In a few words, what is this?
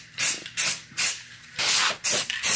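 spray paint can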